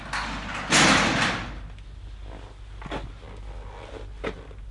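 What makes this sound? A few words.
door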